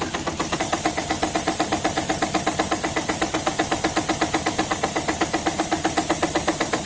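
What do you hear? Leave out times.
Small model steam engine built from a KLG spark plug, running on compressed air.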